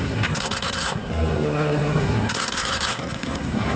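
Two short bursts of rapid clicking from press photographers' camera shutters firing in continuous-shooting mode, about two seconds apart, over a steady rumble of street traffic.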